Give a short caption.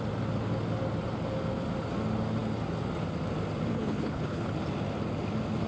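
Diesel 4x4 pickup truck from the 2.5-inch turbo diesel class pulling a sled at full throttle, its engine holding a steady high-revving note that sags briefly.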